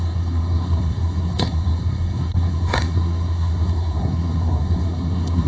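Two sharp pops of a baseball smacking into a leather glove, just over a second apart, over a steady low rumble.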